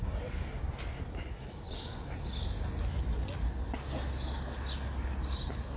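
Small birds chirping on and off over a low outdoor rumble, with a couple of faint clicks.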